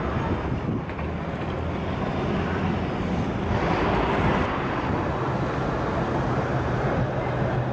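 Low-floor city tram creeping up to its stop amid steady street noise; a low hum sets in about two-thirds of the way through.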